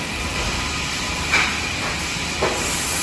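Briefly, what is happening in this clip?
Steady low mechanical rumble with a constant faint hum and a few light clicks, from car wash equipment and passing traffic.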